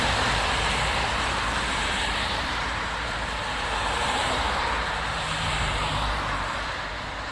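Cars and a van driving past on a wet road: tyre hiss on the wet asphalt over a low engine hum, swelling as each vehicle goes by.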